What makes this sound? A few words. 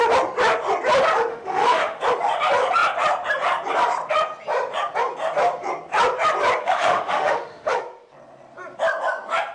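dog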